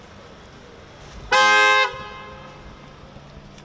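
A car horn gives one short, loud honk of about half a second, a little under one and a half seconds in, over a low steady background hum.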